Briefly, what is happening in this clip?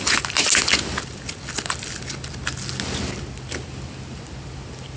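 Hands squeezing and kneading glossy slime: rapid sticky clicks and pops in bouts.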